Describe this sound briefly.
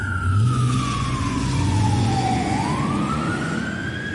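Fire engine siren sounding a slow wail.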